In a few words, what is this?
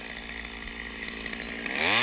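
chainsaw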